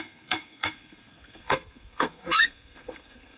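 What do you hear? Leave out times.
Machete blade chopping into green bamboo poles: sharp strikes in quick runs of four or five, with pauses between. A steady high insect buzz underneath.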